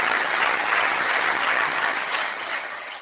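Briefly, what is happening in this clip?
Audience applause.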